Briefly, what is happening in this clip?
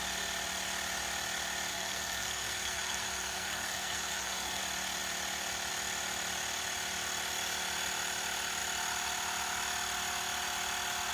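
Mi portable electric air compressor running steadily as it pumps air into a ball through its hose, a constant motor buzz with a high whine.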